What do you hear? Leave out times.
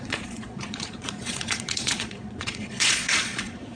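Printed vinyl sticker sheet being handled: the kiss-cut waste film peeled away from the backing, crinkling and crackling.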